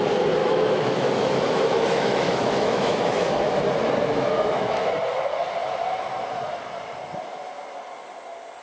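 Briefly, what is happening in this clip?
Tokyo Metro 10000 series ten-car electric train passing through a station at speed without stopping.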